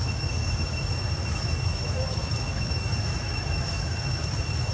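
Outdoor ambience: a steady low rumble with a thin, steady high-pitched whine over it, and a few faint chirps.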